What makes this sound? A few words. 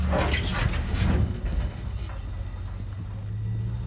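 hydraulic pump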